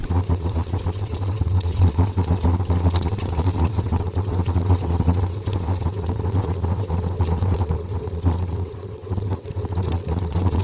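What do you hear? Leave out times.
Riding noise from a mountain bike: a gusty rumble of wind on the camera microphone mixed with tyres rolling over a gravel road.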